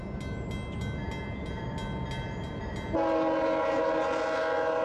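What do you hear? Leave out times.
An approaching freight train led by two EMD SD40-2 diesel locomotives: a low rumble that grows slowly louder.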